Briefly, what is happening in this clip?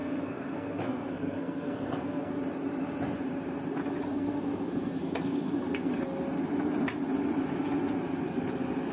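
Diesel engines of a JCB 3DX backhoe loader and Mahindra tractors running steadily at a constant pitch, with a few faint knocks.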